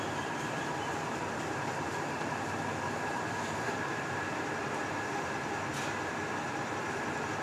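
Steady mechanical drone of a machine running in the background, even and unchanging, with a faint steady whine above it.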